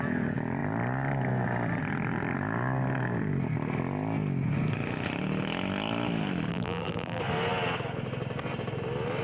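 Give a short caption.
Kawasaki KLX trail bike's single-cylinder engine running on a trail ride, revving up and dropping back over and over as the throttle is worked.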